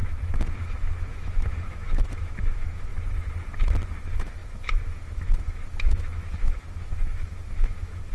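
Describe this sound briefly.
Wind and movement rumble on a helmet-mounted camera carried on a horse moving quickly along a dirt track. A loud low rumble pulses unevenly with the ride.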